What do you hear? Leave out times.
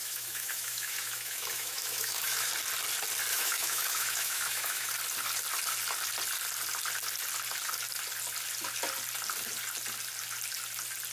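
Blocks of tofu frying in hot oil in a frying pan.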